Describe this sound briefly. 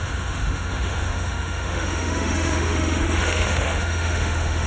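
Gentec GE970 hydraulic plate compactor, hung from a barge crane, vibrating a wooden pile into the bottom: a steady low engine-like hum.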